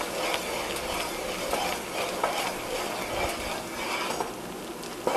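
A wooden spoon stirring a thick chocolate, butter, milk and sugar mixture in a saucepan: soft, repeated scraping strokes against the pot, about one every half second, with a slightly louder knock of the spoon near the end.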